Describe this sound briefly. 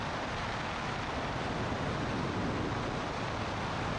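Steady rushing noise of a Cessna 210 Turbo Centurion in cruise flight: airflow buffeting a camera mounted outside under the wing, over the constant drone of the turbocharged engine and propeller.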